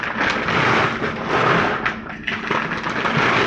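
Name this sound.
sacks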